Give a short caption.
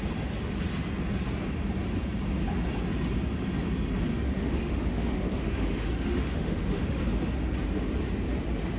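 Freight train cars, autoracks and a covered hopper, rolling past: a steady loud rumble of steel wheels on rail.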